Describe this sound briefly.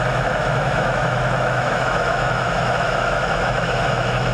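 Small engine of a radio-controlled model aircraft running steadily at high power.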